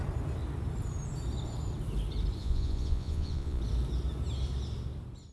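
Outdoor park ambience: a low, fluctuating rumble with small birds chirping over it, which cuts off suddenly to dead silence near the end.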